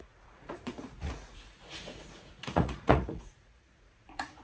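Several light taps and knocks at irregular intervals, the loudest two close together about three seconds in.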